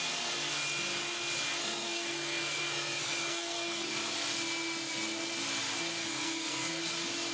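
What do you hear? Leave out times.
Electric belt sander with a coarse belt and vacuum dust extraction running steadily, grinding old epoxy laminate off a boat hull.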